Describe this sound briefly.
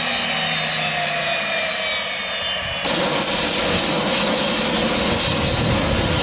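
Hawker 900XP business jet's Honeywell TFE731 turbofan engines. First a whine that falls in pitch and fades as the jet taxis. After an abrupt cut comes a steady rushing noise.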